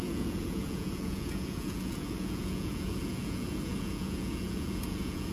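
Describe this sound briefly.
Boeing 737-700 cabin noise heard from a window seat over the wing: a steady low rumble from its CFM56-7B jet engines.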